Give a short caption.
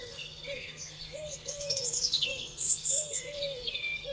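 Several birds singing and chirping at once, quick high calls overlapping throughout. A lower call comes in quick repeated runs now and then.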